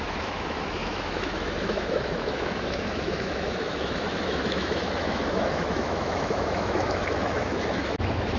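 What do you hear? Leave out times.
Shallow creek water rushing steadily over rocks in a riffle.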